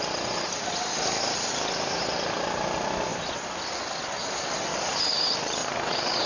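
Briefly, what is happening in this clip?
Go-kart engines running hard, heard from on board a kart with others close ahead, their pitch rising and falling over and over as the karts speed up and slow for corners.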